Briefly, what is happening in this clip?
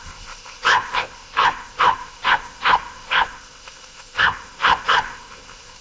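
Small dog barking at an animal hiding in a burrow.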